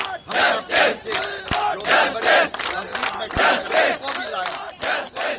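A crowd of protesters shouting a slogan in unison, 'Only solution, relocation', in rhythmic repeated shouts.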